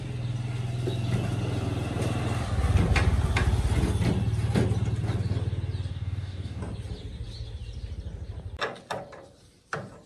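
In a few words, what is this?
ratchet wrench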